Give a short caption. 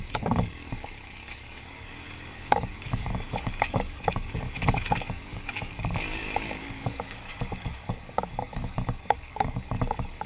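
BMW adventure motorcycle's engine running as it rides up a rough gravel track, with frequent knocks and rattles from the bike over the rocky surface.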